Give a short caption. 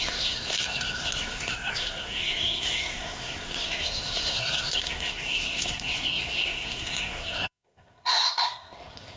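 A dense chorus of small birds chirping and twittering, with scattered sharp clicks and a couple of faint steady whistled notes underneath.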